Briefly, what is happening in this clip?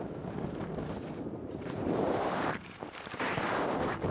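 Wind rushing over a moving microphone while skiing downhill, mixed with skis sliding and scraping over packed snow.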